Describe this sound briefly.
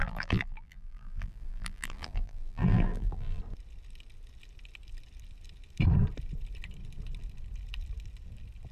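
Underwater bubbling and rushing water heard on a diving camera's microphone, in two long spells with quieter stretches between, with a few sharp knocks.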